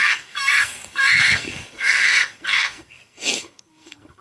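Poultry in the run calling: a series of about six short, harsh, raspy squawks.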